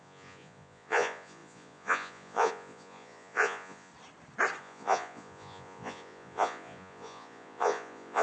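German Shepherd barking about nine times in sharp single barks at uneven intervals, the first the loudest, while it faces the helper in protection training.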